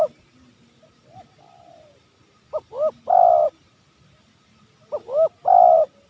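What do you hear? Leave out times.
Spotted dove cooing.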